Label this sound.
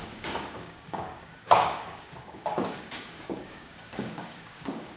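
scissors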